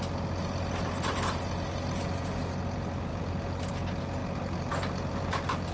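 Heavy steel flail-drum chains clinking briefly several times as they are handled, over the steady low drone of machinery running.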